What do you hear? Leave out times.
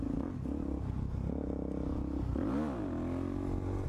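A 2009 Suzuki DR-Z400SM supermoto's single-cylinder four-stroke engine under way at a steady pitch.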